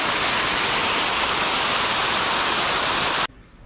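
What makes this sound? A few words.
stream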